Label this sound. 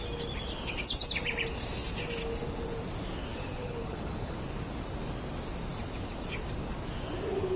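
birds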